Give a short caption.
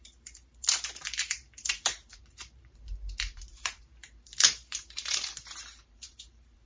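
Plastic seal on the cap of a spice jar being picked at and torn off.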